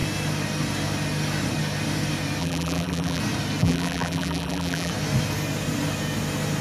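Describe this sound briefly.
Candy front-loading washing machine turning its drum of tea towels in water: a steady motor hum over a wash of noise.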